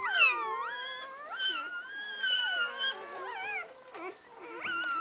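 Newborn Labrador Retriever puppies crying: several high-pitched, wavering squeals overlap, rising and falling in pitch, with a short lull about four seconds in.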